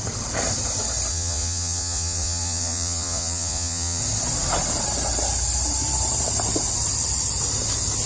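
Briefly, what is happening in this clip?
Toyota LandCruiser 105 Series engine running low and steady as the truck crawls over a rutted dirt track, with a few short knocks and creaks from the suspension and body. A steady high-pitched cicada chorus carries underneath.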